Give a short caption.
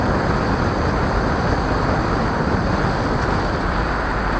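Onboard sound of an RC airplane in flight: a steady rush of air past the airframe and microphone, with the propeller's thin whine. The whine wavers slightly in pitch and fades in and out.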